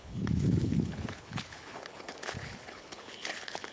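Footsteps crunching over dry brush and burnt debris, with sharp crackles of twigs scattered throughout. A louder low rumble lasts about a second near the start.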